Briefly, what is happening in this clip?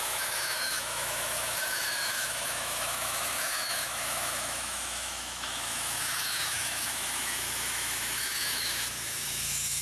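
Rain pattering close to the microphone, loud and even with brief louder spells.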